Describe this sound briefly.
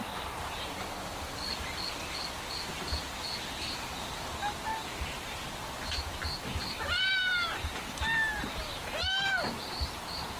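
Cats meowing.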